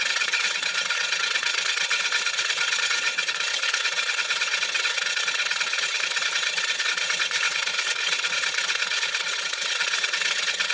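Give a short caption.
Brass safety valve on a RETROL SE-02 model steam engine's boiler blowing off in repeated short blasts of hissing steam, each with a whistling tone.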